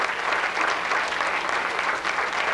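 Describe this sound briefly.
Audience applauding: dense, even clapping that keeps up at a steady level without a break.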